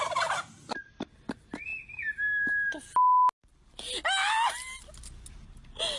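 A turkey gobble trailing off at the start. Then come a thin held high-pitched whine, a short censor beep, and a loud high-pitched cry that rises sharply about three and a half seconds in.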